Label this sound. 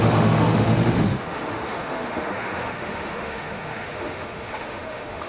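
outboard motor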